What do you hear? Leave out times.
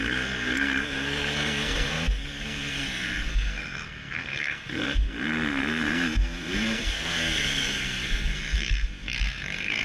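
Motocross bike engine heard from the rider's helmet camera, revving up and falling back again and again as it is ridden hard around the track. Low rumble and occasional thumps from wind on the microphone and the bike landing over bumps.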